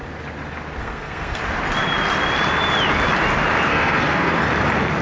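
Audience applauding, swelling about a second in and dying away near the end, with a brief high thin tone over it around the middle.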